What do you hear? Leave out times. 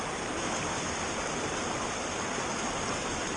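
Fast-flowing creek water rushing over rocks in a steady wash.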